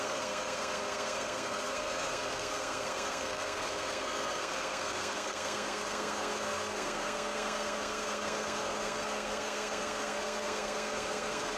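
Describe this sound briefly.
Case 885XL tractor's four-cylinder diesel engine running at a steady speed as the tractor drives along a road.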